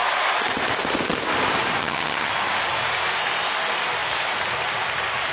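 Ballpark crowd cheering a home run, with a quick run of sharp cracks about half a second in.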